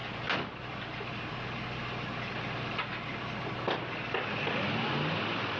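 A patrol car door slams shut about half a second in, followed by a few light clicks. Then the car's engine starts and runs, rising in pitch briefly.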